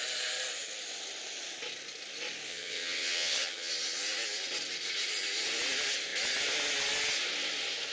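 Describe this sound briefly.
Quad fitted with a Suzuki RM250 two-stroke single-cylinder motocross engine being ridden hard, its raspy exhaust rising and falling in pitch with the throttle.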